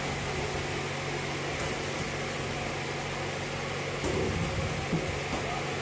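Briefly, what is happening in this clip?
Steady drone of running machinery, a constant low hum.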